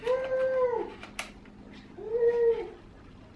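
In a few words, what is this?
pet animal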